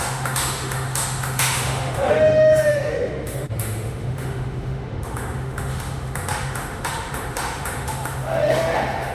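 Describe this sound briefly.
Table tennis rally: the plastic ball clicking back and forth between paddles and the Donic table, many sharp clicks in quick succession.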